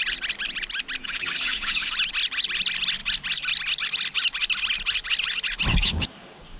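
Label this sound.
nestling birds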